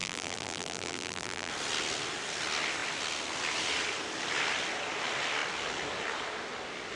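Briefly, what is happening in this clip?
Aircraft engines at an airport.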